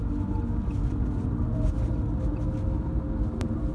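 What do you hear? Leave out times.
Steady low road and engine rumble inside a moving car's cabin.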